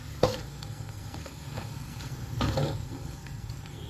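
Wooden spatula stirring grated raw mango, peanuts and curry leaves frying in oil in a metal kadai, with a steady sizzle underneath. Spatula strokes against the pan stand out, the loudest about half a second in and another near three seconds.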